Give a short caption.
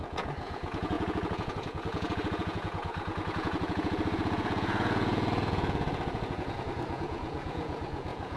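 Motorcycle engine running as the bike rides off at low speed.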